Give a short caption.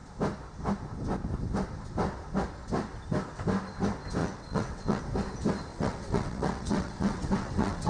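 GWR Prairie tank locomotive 5199 working a train.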